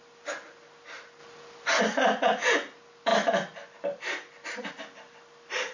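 A man panting and gasping in short, breathy bursts, his voice breaking through in quick pulses, starting about two seconds in and coming again after a short pause.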